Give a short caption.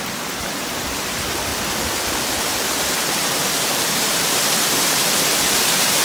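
Small waterfall cascading over rocks.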